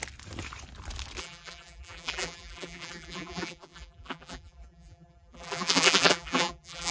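Thick Play-Doh clay slime with beads mixed in being stretched, folded and squeezed by hand, giving a dense crackling and crunching with small pops. It goes quieter about three and a half seconds in, then crackles louder near the end as the slime is pressed down.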